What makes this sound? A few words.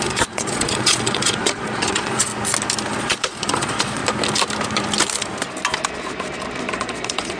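pallet work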